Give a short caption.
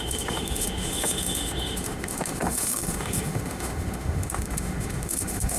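Fish being picked out of a cast net in a wooden boat: scattered taps, flaps and small splashes as fish land on the planks and in the bilge water, with the net rustling.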